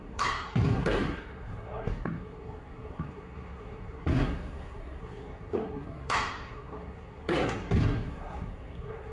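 A bat hitting balls in a batting cage: about seven sharp cracks, some in quick pairs less than half a second apart. The loudest come about half a second in, near the middle and near the end.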